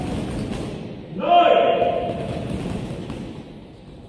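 A loud call in a person's voice about one and a half seconds in, fading over about a second, over thuds of boxing gloves hitting heavy punching bags in an echoing hall.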